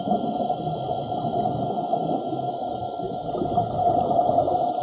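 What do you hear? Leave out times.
Underwater sound picked up by a camera in its housing.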